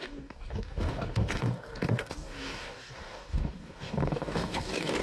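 A few sharp thumps and knocks on a boat deck, the loudest about one to two seconds in, followed by more scattered knocking and handling noise.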